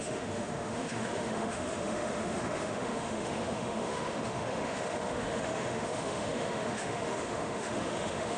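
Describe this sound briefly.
Handheld gas blowtorch flame hissing steadily over diced bluefin tuna, with the fish sizzling and crackling on a hot griddle.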